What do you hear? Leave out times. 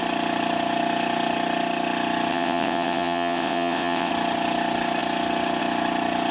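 Portable air compressor running steadily to fill its tank, a loud, even machine drone that holds one pitch throughout.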